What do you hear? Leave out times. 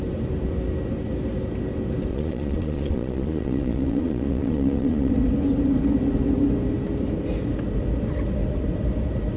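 Cabin noise inside an Airbus A320neo taxiing: a steady low rumble from the engines at taxi power and the rolling airframe.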